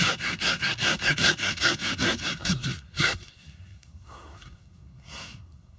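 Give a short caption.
Hand saw cutting through a log with quick, regular back-and-forth strokes.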